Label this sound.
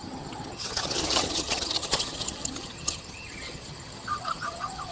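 leaves rustling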